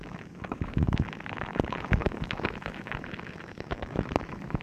kill van kull staten island
waves hydrophone recording